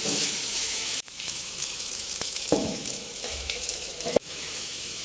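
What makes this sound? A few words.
frying oil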